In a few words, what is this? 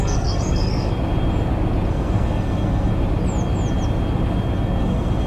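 diesel locomotive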